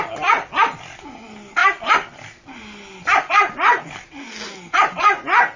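Pug barking in four quick bursts of two to four short, sharp barks each.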